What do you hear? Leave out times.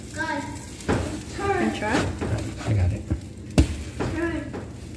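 French toast frying in a hot greasy pan, sizzling steadily.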